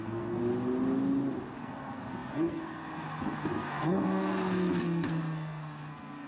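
A 2015 Audi R8 V10 Plus's 5.2-litre V10 revs up and down as the car drives past, louder about half a second in and again around the middle, where its pitch falls away. Sharp exhaust crackles break through, which sound insane.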